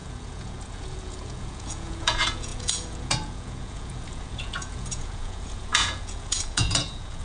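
Metal tongs clinking against a stainless-steel saucepan as jalebis are turned and lifted out of warm sugar syrup: a handful of sharp clinks in two clusters, a little before and after the middle. A steady low hum and hiss run underneath.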